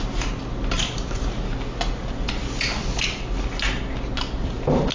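Eating sounds: chewing, with scattered small clicks of chopsticks picking at food in a plastic convenience-store lunchbox tray. One short knock near the end.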